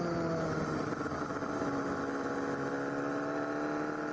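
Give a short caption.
A sport motorcycle engine heard from on board while riding through town.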